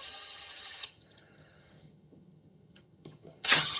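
Brushless cordless drill/driver whirring for about a second as it backs out Phillips screws from a drill's gear housing, with a second short burst near the end.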